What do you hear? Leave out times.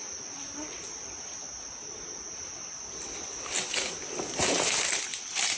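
Steady high-pitched buzzing of forest insects.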